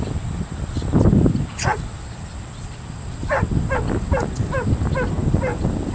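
Dog whining in a quick run of about ten short, high yelps, roughly three a second, starting about three and a half seconds in, over wind rumbling on the microphone.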